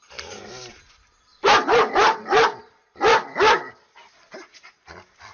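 German Shepherd barking: a quick run of four loud barks about one and a half seconds in, then two more about a second later.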